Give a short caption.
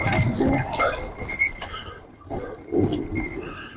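A two-horse team walking on packed snow and pulling a wagon on airless tyres: irregular clatter and rattle of the wagon and pole.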